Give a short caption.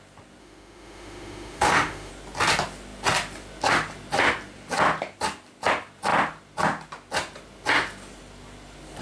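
Chef's knife chopping sauerkraut leaves on a wooden cutting board.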